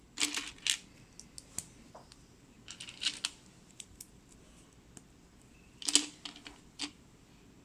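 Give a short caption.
Small Lego-compatible plastic building bricks clicking and clattering as they are picked from a loose pile and pressed together, in scattered clusters of sharp clicks.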